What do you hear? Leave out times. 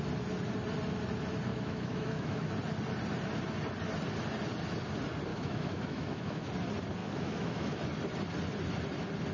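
Steady engine and road noise of a moving vehicle in city traffic, the engine note climbing slowly.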